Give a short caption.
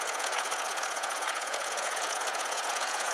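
Accucraft Lynton and Barnstaple 'Lew' live-steam model locomotive running with a train of log wagons: a fast, steady patter of exhaust chuffs and running-gear clatter with steam hiss.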